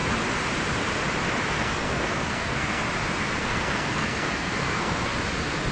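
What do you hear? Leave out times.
Waterfall cascades rushing steadily, an even roar of falling water without a break.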